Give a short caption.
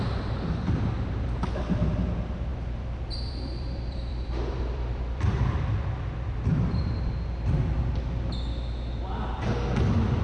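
A basketball bouncing and being dribbled on a hardwood gym floor, with repeated sharp bounces, and sneakers giving short high squeaks on the court now and then, all echoing in a large gym.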